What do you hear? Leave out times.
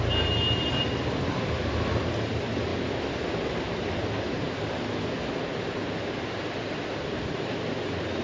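A dog whimpering in a few short, faint high squeaks over a steady background hiss and low hum.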